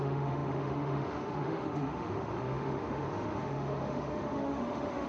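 Engine drone and road noise heard from inside a moving vehicle, a steady low hum that shifts a little in pitch.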